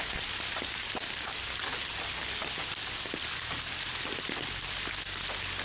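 Steady rain falling on a surface, with scattered individual drops ticking and a faint low rumble underneath.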